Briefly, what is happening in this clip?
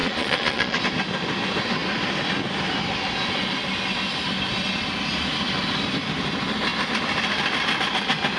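Freight train cars rumbling past: a steady roll of steel wheels on rail, with scattered clicks and clanks from the wheels and couplings.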